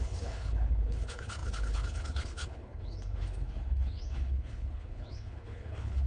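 A short spray hiss, then about a second and a half of quick rubbing strokes as cleaner is worked onto the Yamaha Aerox 155's sun-faded plastic dashboard, over a steady low rumble. A small bird gives short rising chirps about once a second.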